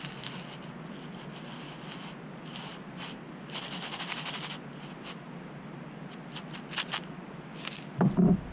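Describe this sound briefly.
A glass vial of placer gold being handled.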